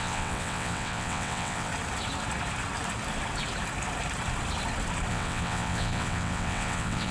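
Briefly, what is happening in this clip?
Steady outdoor background noise beside a fish pond.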